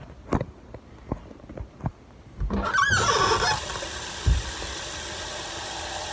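A few light handling clicks, then a kitchen faucet is opened about two and a half seconds in with a brief wavering squeal, and water runs steadily from the tap.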